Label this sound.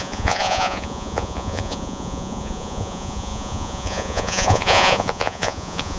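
plastic bag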